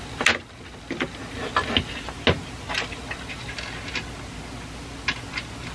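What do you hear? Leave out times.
Handling clicks and knocks from the chassis, parts and front panel of a Lambda bench power supply being put back together.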